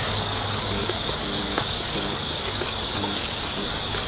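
A steady, high-pitched insect chorus in summer woodland, with a faint click about two seconds in.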